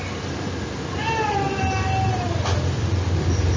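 A faint single drawn-out animal call, about a second and a half long, sliding down a little in pitch near its end, over near-silent room tone.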